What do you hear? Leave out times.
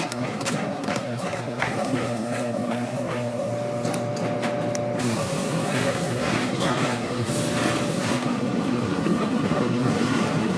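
Industrial post-bed sewing machine stitching leather for a boot upper. Its motor hums steadily under rapid needle strokes, which come in runs that stop and start.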